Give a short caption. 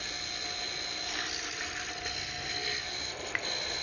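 Floor-model hollow-chisel mortiser running steadily, with a constant high tone, as its 3/8-inch chisel and bit bore out the center waste between the cheeks of a double tenon.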